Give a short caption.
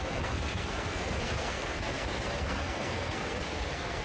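Surf on a shallow sandy beach: small waves breaking and washing up the sand in a steady rush, with wind buffeting the microphone in gusts.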